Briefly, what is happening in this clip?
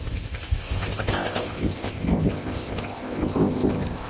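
Mountain bike descending a dirt singletrack: wind rushing over the microphone over a steady rumble of knobby tyres on the trail, with scattered clicks and rattles from the bike.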